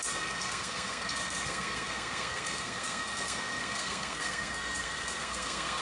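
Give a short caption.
Lenovo Z500 laptop's CPU cooling fan running, a steady whir with a thin, constant high whine on top: the fan is noisy, which is why it is being replaced.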